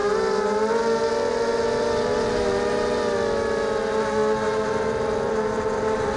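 A ZMR250 quadcopter's RCTimer 2300 kV brushless motors spinning 5-inch props, heard from the onboard camera: a whine of several close pitches that drift gently up and down as the throttle shifts, over a steady rush of air.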